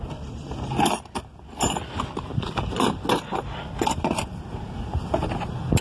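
Metal wrenches and sockets clinking and rattling against each other and a plastic socket-set case as a hand rummages through them, in irregular scattered clinks.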